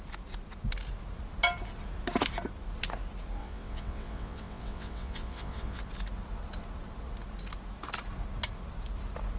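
Scattered light clicks and taps of small hand tools and parts being handled on a workbench, with a sharper click about one and a half seconds in.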